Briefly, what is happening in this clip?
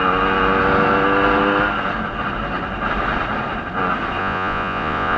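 Small two-stroke moped engine of a Jawa 50 race bike running at high revs with a steady note.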